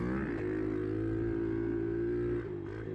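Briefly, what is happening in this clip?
Kawasaki KLX110 pit bike's small four-stroke single-cylinder engine running under way on a dirt track, revving up and backing off as the rider works the throttle.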